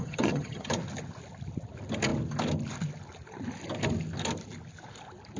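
A small boat being moved through the water by hand strokes: pairs of splashing, knocking strokes about half a second apart, repeating roughly every two seconds.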